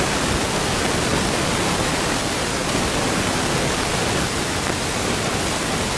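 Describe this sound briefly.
A loud, steady hiss like static, even from low to high pitch and unchanging throughout.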